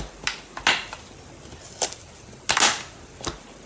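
About six short, sharp clicks and taps from stamping supplies being handled on a cutting mat, a clear acrylic stamp block among them, the loudest about three seconds in.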